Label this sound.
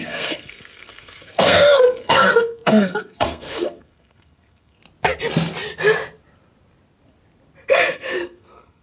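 cough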